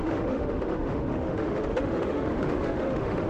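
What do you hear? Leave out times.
Loud, steady wind buffeting a microphone held out of the carriage window of a train running at speed, over the train's running rumble.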